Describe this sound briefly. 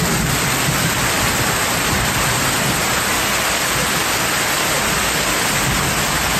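Heavy tropical rain pouring steadily.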